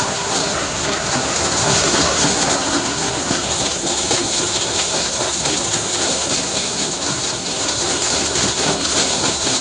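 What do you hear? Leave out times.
Stationary thresher running, driven by a Massey Ferguson 385 tractor through its PTO shaft: the threshing drum, pulleys and belts run steadily over the tractor's engine working under load.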